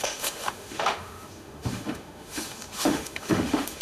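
Handling noises: a run of short clicks, knocks and rustles as things are picked up and moved, with a plastic evidence bag among them.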